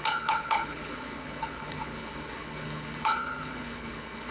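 Small stainless-steel bowl tapped with a spoon, ringing: three quick taps, a few faint ticks, then one more ringing tap, knocking the last baking powder out into the sieve.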